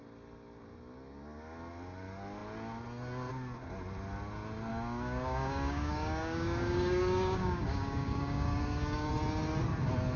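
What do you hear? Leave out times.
Motorcycle engine accelerating through the gears.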